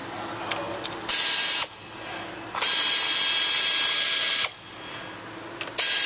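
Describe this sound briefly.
Snap-on air ratchet running bolts on the timing belt cover in six separate bursts.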